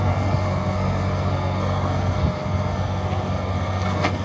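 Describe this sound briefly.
Tractor diesel engine running steadily under load, driving the hydraulic lift that tips the trailer bed up to dump sand.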